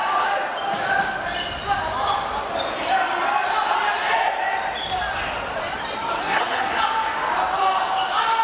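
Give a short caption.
Boys' shouting and calling during volleyball rallies in an echoing sports hall, with the thuds of the ball being struck.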